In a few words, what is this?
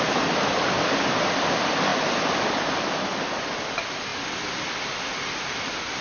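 stream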